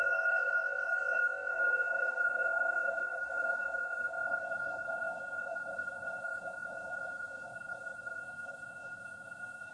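Several antique Tibetan cup singing bowls from a matched diatonic set ringing together as a held final chord, slowly fading away; one of the tones pulses with a slow beat.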